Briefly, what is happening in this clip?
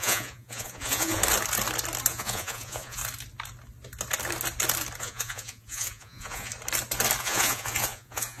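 Plastic food packaging crinkling and rustling as a toddler's hands rummage through a shelf of packets and cans, in irregular spells with short pauses between them.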